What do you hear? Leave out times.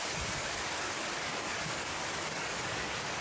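Steady rushing outdoor noise.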